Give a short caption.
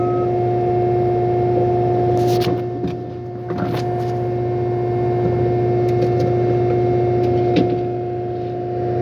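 Skid-steer loader running steadily from inside the cab.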